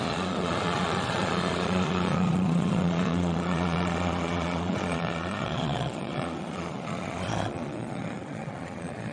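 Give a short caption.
Tractor diesel engines working under load, hauling heavily loaded sugarcane trolleys.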